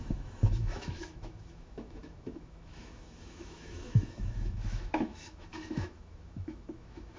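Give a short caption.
A pencil marking gauge rubbing and scraping in several passes along a solid pine board, marking a line, with a few light knocks as the board and gauge are handled.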